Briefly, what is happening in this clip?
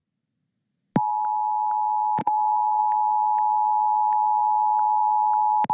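Emergency Alert System attention signal, the steady two-tone alarm of 853 Hz and 960 Hz that announces an emergency alert.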